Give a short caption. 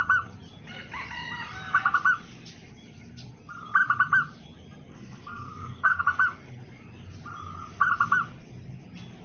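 Zebra dove (perkutut) cooing.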